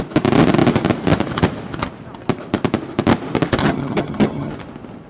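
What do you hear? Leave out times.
Aerial fireworks display.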